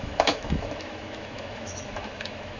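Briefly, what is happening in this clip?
Scattered clicks and knocks of hard plastic parts being handled and fitted together: a plastic motor housing and PVC pipe fittings set against a clear plastic tub.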